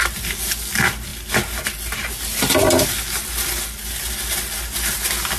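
Cutting a block of fresh cheese in the kitchen: a few scattered knocks and clicks of a knife and cheese against a board, the loudest cluster about three seconds in, over a low hiss.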